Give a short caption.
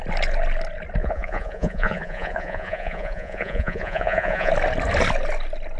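Water gurgling and sloshing, muffled, heard through an action camera held underwater beside a boat's hull, over a steady hum.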